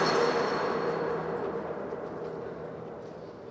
Montreal: Lachine Canal: Silo - Lachine Canal: Silo
Broken leaded glass shards falling twelve stories down in an empty silo. A hatch in the floor that leads down, down, down; impossibly vast and dark. The only way to hear the size of the space is to sing and to throw, so we do. The structures around the silos crack and cave in, but the giant cement cylinders stand like Ozymandias at the edge of the canal.